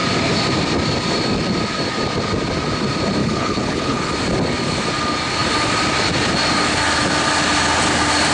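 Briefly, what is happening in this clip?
Airbus A330's twin turbofan engines running at low power as the jet taxis, a steady jet whine with several held high tones over a rumble.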